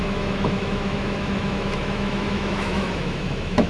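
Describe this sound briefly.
A steady low mechanical hum, with a few short clicks of a key working in a car's door lock.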